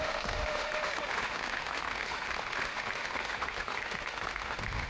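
Outdoor crowd applauding, many hands clapping at once, with a single long held note sounding over it at the start; the clapping thins out near the end.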